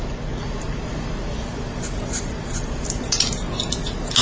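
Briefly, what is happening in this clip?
Scattered small clicks and taps as a tobacco pipe is puffed on and handled.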